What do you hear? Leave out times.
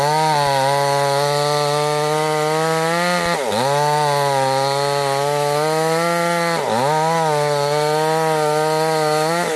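Two-stroke chainsaw running at full throttle, cutting crosswise through a thick trembesi (rain tree) log.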